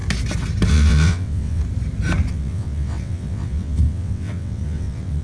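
Fingers rubbing and smoothing a fresh bead of caulk into a baseboard corner seam: a short rub about half a second in, and a few faint clicks.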